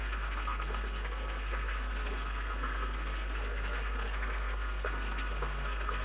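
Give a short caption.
Steady hiss and low electrical hum from a security camera's microphone, unchanging throughout, with a few faint clicks.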